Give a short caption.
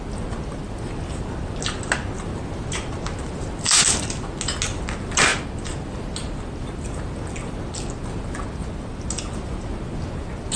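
Close-miked mouth sounds of a man eating snow crab and shrimp: wet lip smacking and chewing in scattered sharp clicks.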